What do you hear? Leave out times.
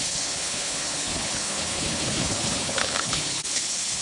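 Steady outdoor hiss of wind and rustling foliage.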